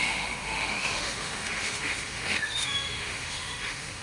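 Gas brazing torch flame hissing steadily while a filler rod is run into a leak in a radiator core's tube.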